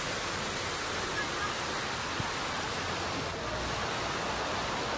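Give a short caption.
River rapids: fast water rushing and churning over rocks in a steady, loud roar.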